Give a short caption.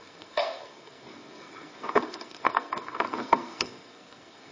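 Granulated sugar crunching and grating as a JCB Sitemaster phone is drawn up out of a glass packed full of it.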